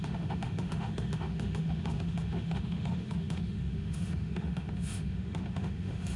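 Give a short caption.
Pen writing on a paper planner page and hands handling paper: many small scratches and light taps, over a low steady hum.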